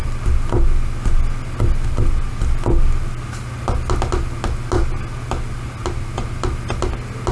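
Irregular light taps and knocks of hands on a desk, about twenty in all, the loudest about a half and two and a half seconds in, over a steady low room hum.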